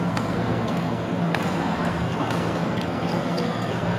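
Badminton rackets striking a shuttlecock in rally play: several sharp hits, the clearest about one and a half seconds in, over a steady low hum.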